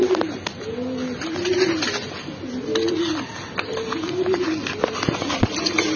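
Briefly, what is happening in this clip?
Domestic fancy pigeons cooing.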